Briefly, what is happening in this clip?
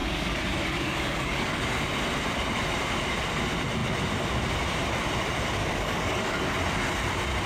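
Diesel-hauled freight train passing through a station.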